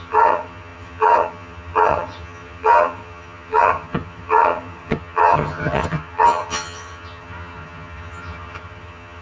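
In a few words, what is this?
dog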